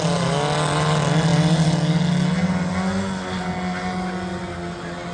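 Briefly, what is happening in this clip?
Engines of two 110-inch radio-controlled aerobatic biplanes running together, their pitch dipping and rising as the throttles change through the manoeuvres.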